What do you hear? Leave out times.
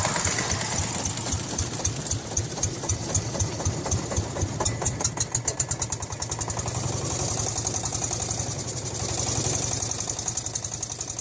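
Long-tail boat's engine running steadily with a rapid, even pulse.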